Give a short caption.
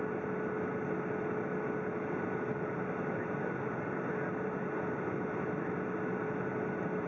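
Cabin noise inside a Boeing 737 descending on approach: a steady roar of rushing air and its CFM56 turbofan engines, with faint engine hums, one of which shifts slightly in pitch a few times.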